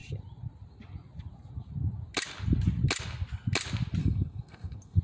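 Gas blowback airsoft pistol firing three sharp shots in quick succession, about 0.7 s apart, about halfway through.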